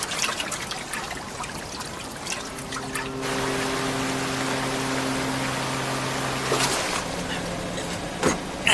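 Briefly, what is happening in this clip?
Water sloshing and trickling.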